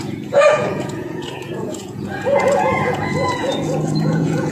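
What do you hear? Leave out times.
Animal calls.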